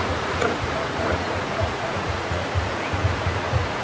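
Outdoor ambience: a steady hiss over an uneven low rumble, with faint short notes recurring now and then and a faint tick about half a second in.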